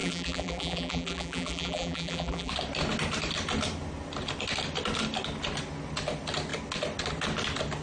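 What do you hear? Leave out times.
Rapid typing.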